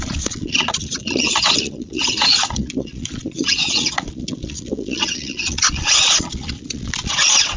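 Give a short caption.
Tiny brushed electric motor and gearbox of an Axial SCX24 1/24-scale RC crawler whining in short, irregular bursts as the throttle is worked over rocks. A low rumble runs underneath.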